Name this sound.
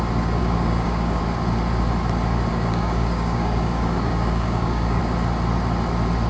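machine hum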